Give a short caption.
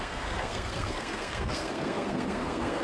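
Sea waves washing against concrete breakwater blocks, with wind buffeting the microphone.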